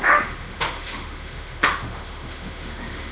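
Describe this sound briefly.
Sheep calling in a barn.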